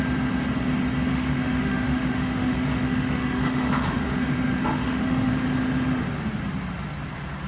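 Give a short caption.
An engine running at a steady speed.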